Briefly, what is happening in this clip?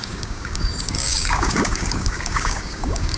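Wind buffeting the microphone: a steady low rumble with several gusty rushing bursts, and faint clicks scattered throughout.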